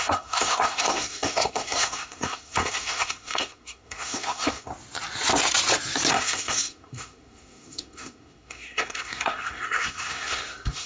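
Sheets of patterned scrapbooking paper being lifted, slid across a cutting mat and smoothed by hand: a run of short rustles and swishes with a few crisp flicks, easing off to a quiet stretch about two thirds of the way through.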